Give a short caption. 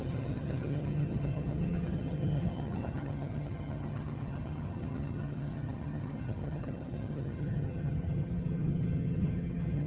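A train rolling past.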